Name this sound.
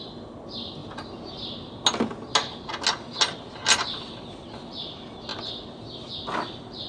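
wrench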